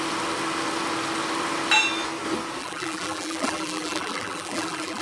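A wooden spoon stirring and scraping onion-tomato masala in a nonstick pan, over a steady hum and hiss, with a single ringing clink about two seconds in.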